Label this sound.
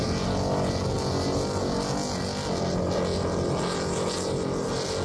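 powerboat engine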